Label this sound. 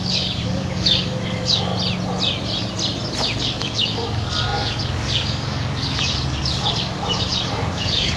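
rooster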